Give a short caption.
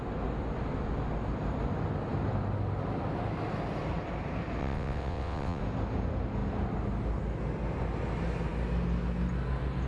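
City street traffic with buses and cars passing.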